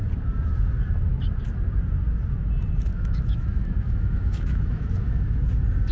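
Outdoor park ambience: a steady low rumble with faint, scattered bird chirps.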